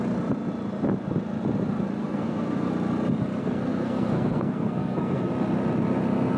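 Snowmobile engine running steadily under way, with a couple of short knocks about half a second in.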